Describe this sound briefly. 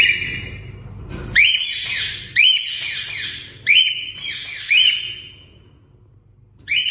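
Male cockatiel calling.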